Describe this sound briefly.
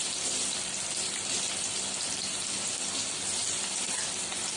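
Chopped onions sautéing in hot oil in a wok, a steady crackling sizzle as they cook down toward translucent.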